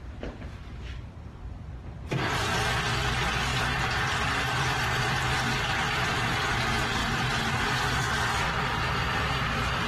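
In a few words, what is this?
water tap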